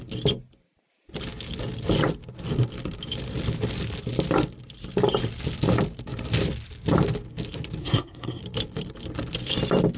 20180427 Iron chain
metal, metallic, Foley, rattling, rattle, chain, prison, onesoundperday2018, iron